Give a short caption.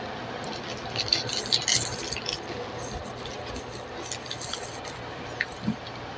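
A person quietly chewing a meat stick, mostly near silence, with a few sharp clicks.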